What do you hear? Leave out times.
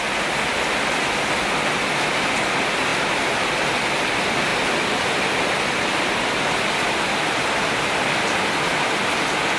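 Heavy rain pouring onto a flat concrete roof covered in standing water: a loud, dense, even hiss.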